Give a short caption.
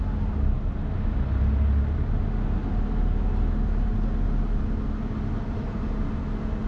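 Car driving along a road: a steady low rumble of engine and tyres.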